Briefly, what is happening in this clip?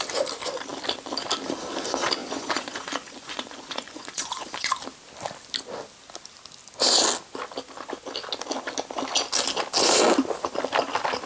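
A person eating spicy stir-fried instant noodles into a close lapel mic: several loud noodle slurps, with wet chewing and mouth clicks in between.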